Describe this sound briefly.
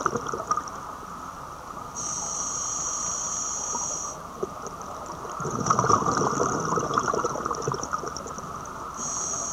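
Scuba diver breathing through a regulator underwater.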